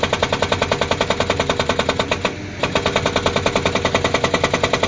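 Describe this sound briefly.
Excavator-mounted hydraulic rock breaker hammering a large stone boulder in rapid, even blows. The blows come in long bursts with two short pauses, during which the excavator's engine is heard running.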